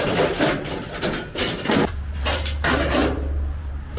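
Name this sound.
power tool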